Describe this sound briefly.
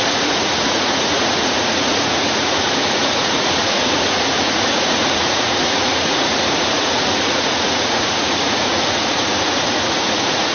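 Heavy rain falling steadily, a dense even hiss with no breaks or single events.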